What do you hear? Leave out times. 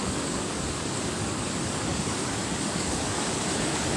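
Surf breaking and washing up a sandy beach.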